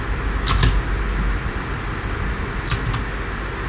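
A few single computer-keyboard keystrokes: two close together about a second in and two more near the end, over a low steady hiss.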